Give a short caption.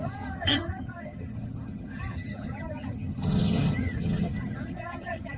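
A car's engine running with a steady low hum while driving.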